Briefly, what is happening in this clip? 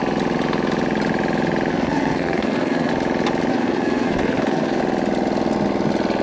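Single-cylinder Lombardini 510 diesel engine of a Ferrari 72S tracked walk-behind tractor running steadily under load while its rotary tiller works the soil, with a rhythmic clatter.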